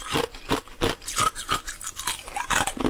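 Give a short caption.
Clear ice cubes bitten and chewed close to the microphone: a fast, continuous run of sharp cracks and crunches. Now and then cubes clink and scrape in a plastic tub as more are picked out.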